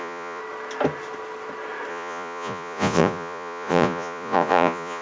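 A handful of small, sharp clicks and knocks as the pieces of an interlocking puzzle are handled and knocked together, the last few close together, over a faint steady hum.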